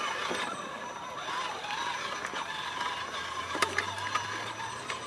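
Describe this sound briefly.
RC scale crawler trucks' electric motors and geared drivetrains whining as the trucks crawl slowly over rocks through shallow water, the whine wavering in pitch with the throttle.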